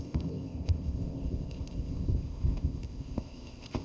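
Low, uneven rumble of wind buffeting the microphone, with a few faint clicks.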